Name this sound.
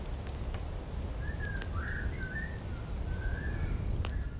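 crow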